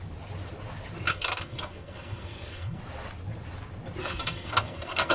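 Light metallic clicks and clinks in two short clusters, one about a second in and another in the second half, as a bolt on a Focus ST rear motor mount is handled and threaded by hand. A steady low rumble runs underneath.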